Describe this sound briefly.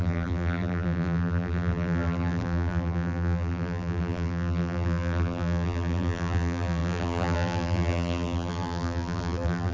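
Outdoor ambience: a steady low rumble with faint voices of people in the background.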